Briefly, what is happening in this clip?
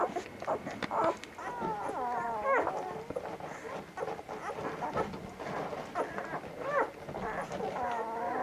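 Newborn vizsla puppies whimpering and squeaking as they nurse.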